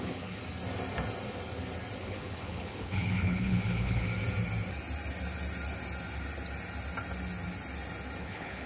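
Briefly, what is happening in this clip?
Steady steam hiss from a model steam tank locomotive's sound.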